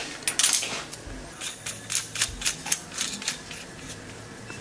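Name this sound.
shock parts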